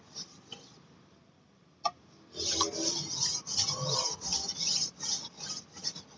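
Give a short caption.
Steel golok (machete) blade being sharpened on a whetstone.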